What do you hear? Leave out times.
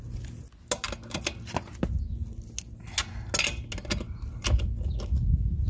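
Metal clicks and clinks of a breaker bar's socket being fitted onto and turned on a truck wheel's lug nuts during their final tightening, scattered irregularly with short pauses between nuts.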